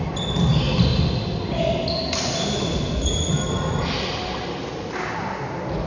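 Badminton rally on a wooden indoor court: shoes squeaking sharply several times as players move, and rackets hitting the shuttlecock with short knocks, echoing in a large hall under a low murmur of voices.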